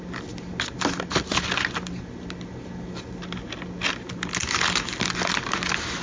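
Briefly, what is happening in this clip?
Plastic wrapper and tray of a cookie pack crinkling as cookies are lifted out and handled, in two spells.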